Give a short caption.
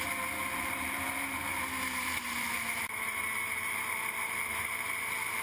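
A Legend car's Yamaha motorcycle engine, heard loud from inside the cockpit at racing speed. Its pitch climbs and falls in long repeating sweeps as the car accelerates and lifts lap after lap, over steady wind and road noise.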